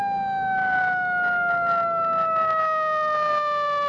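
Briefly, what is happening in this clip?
Fire truck siren sounding one long wail that falls slowly and steadily in pitch, over a faint engine rumble.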